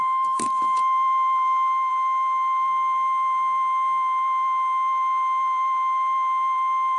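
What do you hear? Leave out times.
NOAA Weather Radio warning alarm tone.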